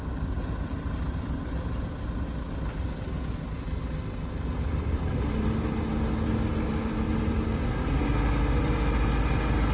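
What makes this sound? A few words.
dump truck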